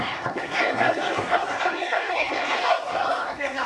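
Many voices shouting and talking over one another at once, from spectators and ringside people during a fight.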